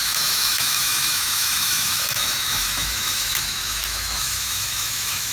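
Sharp plastic clicks, about seven at uneven intervals, as the levers and parts of a Lego Technic 42055 bucket wheel excavator model are pressed and worked by hand.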